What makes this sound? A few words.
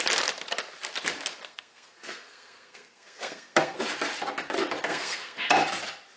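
mud pan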